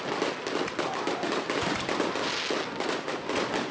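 Fireworks going off: a dense, rapid crackle of many small bangs, with a brief hiss about two and a half seconds in.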